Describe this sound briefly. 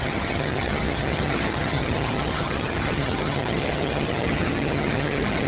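Gulf of Mexico surf washing onto the beach.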